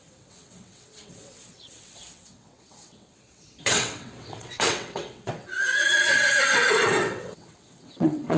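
A horse whinnying once, a loud call of nearly two seconds whose pitch falls. Before it come two sharp knocks about a second apart, and more knocks follow near the end.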